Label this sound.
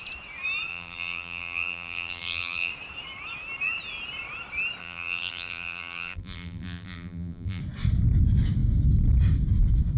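rain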